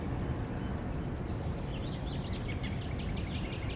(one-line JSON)
{"title": "Riverside Fitness Park, Bluffton, IN, USA - Early morning birdsong, Riverside Fitness Park, Bluffton, IN", "date": "2019-04-13 07:45:00", "description": "Early morning birdsong, Riverside Fitness Park, Bluffton, IN", "latitude": "40.74", "longitude": "-85.17", "altitude": "247", "timezone": "America/Indiana/Indianapolis"}